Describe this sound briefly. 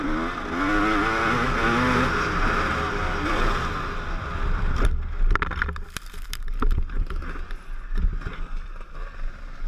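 Dirt bike engines heard from onboard cameras, revving up and down.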